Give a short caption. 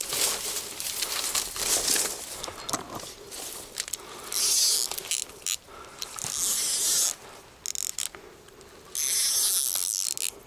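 Rustling of footsteps through dry grass and reeds.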